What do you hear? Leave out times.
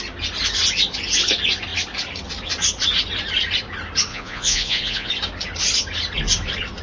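A flock of budgerigars chattering, with many short chirps overlapping without pause.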